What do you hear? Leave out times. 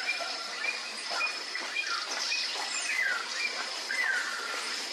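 Background songbirds chirping.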